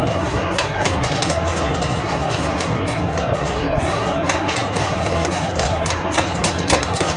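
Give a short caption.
A whisk stirring chocolate cake batter in a plastic bowl, its wires clicking lightly and irregularly against the bowl, over a steady low hum.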